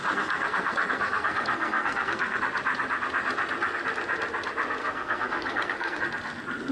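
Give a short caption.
Sound decoder (Loksound 5 micro) in a model USA tank 0-6-0T steam locomotive playing rapid, rhythmic steam exhaust chuffs through its small speaker, fading as the loco runs away.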